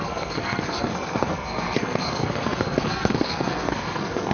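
Large fireworks display: a dense, continuous crackle of many shells bursting at once, with sharp bangs throughout.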